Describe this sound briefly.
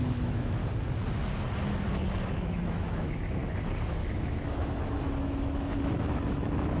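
Motorcycle engine running at road speed under heavy wind noise on the microphone.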